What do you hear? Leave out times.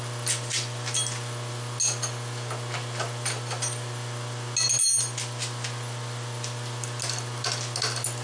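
Metal clicks and clinks as a drill chuck is taken out of a milling machine spindle and a tool is fitted, over a low hum.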